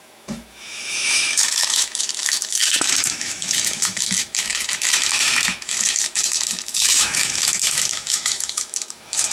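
Foil wrapper of a Pokémon trading card booster pack crinkling and tearing as it is ripped open by hand, with a soft knock just before.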